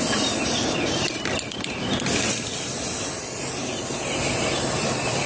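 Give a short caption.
Rust-Oleum clear-coat aerosol spray can spraying in two long hissing bursts.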